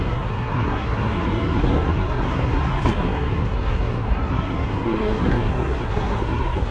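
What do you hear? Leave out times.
Steady wind rush and tyre rumble while riding an electric scooter at about 20–25 mph, picked up by a GoPro Hero 11's microphone with wind reduction on.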